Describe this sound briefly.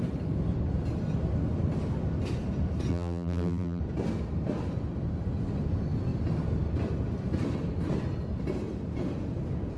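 Freight train hauled by two diesel locomotives, an RJ Corman GP16 in the lead, approaching.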